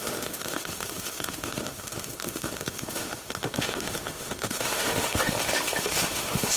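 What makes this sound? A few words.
cooking fire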